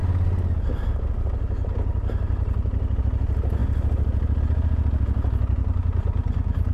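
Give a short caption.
Yamaha Super Ténéré adventure motorcycle's parallel-twin engine running while riding a rough dirt track.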